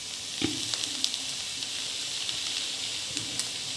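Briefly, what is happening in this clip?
Seafood Maggi noodles sizzling steadily in a pan over a gas flame, with a few light clicks scattered through it.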